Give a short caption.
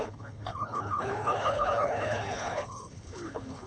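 A flock of chickens clucking and calling.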